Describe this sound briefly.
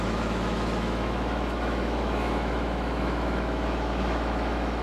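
Tractor engine running steadily, driving a Woodland Mills WG24 PTO stump grinder whose 24-inch cutter flywheel is grinding into a cedar stump and throwing chips. The engine note shifts a few times as the cutter works.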